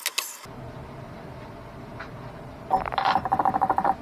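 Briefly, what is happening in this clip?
Sharp metallic clicks and clinks of screws and a cordless drill being picked up and set down on a bench.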